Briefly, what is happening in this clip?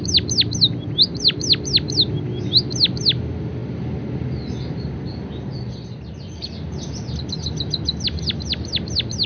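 White-headed munia singing.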